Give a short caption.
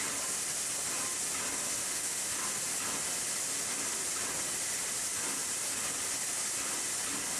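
Steady hiss of escaping steam from the standing SNCF 241P steam locomotive, 241P17, as it is kept in steam.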